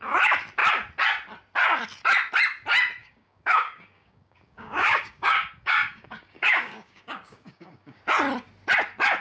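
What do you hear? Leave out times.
Pomeranian barking in quick runs of short, high-pitched yaps, several in a row with brief pauses between runs: excited barking while it plays with a pillow.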